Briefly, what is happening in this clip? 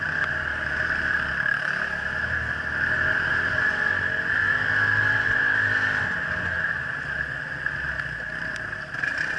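Off-road motorcycle engine heard from on board, its note rising and falling as the throttle opens and closes, with a steady high whine over it.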